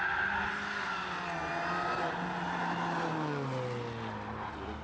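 Car being driven hard in a drift run, engine revving and tyres squealing. The squeal is loudest at the start. The engine pitch rises and falls, then drops away as the car passes close by, and it grows quieter toward the end.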